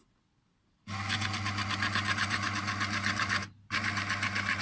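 Raymarine ST1000/ST2000 tillerpilot's electric motor and gearbox whirring steadily as they drive the ram, starting about a second in and stopping briefly twice. Before that there are a few faint clicks.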